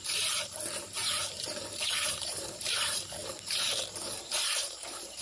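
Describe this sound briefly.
Hand-milking a cow into a steel tumbler.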